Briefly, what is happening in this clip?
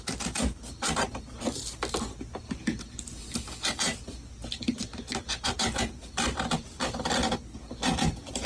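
Cobbler's pincers gripping and prying an old leather sole off a wood-pegged cowboy boot, making a quick, irregular run of small clicks and cracks as the stubborn sole is worked loose.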